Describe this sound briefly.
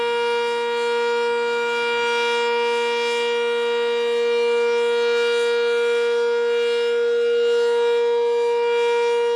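Sentry 10V outdoor warning siren sounding a loud, steady tone at constant pitch during its scheduled monthly test, swelling slightly in loudness now and then.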